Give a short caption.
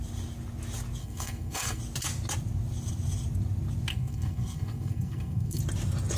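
Plastic spoon and fork scraping and tapping against a styrofoam food container, a scatter of small clicks and scrapes.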